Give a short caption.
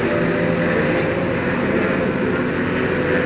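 Engines of small compact race cars running laps on a paved oval, their pitch rising and falling as they pass.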